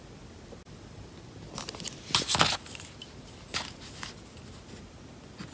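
A hand brushing and scraping over sketchbook paper, with the loudest rustle about two seconds in. Near the end come a few light scratches of a pencil on the page.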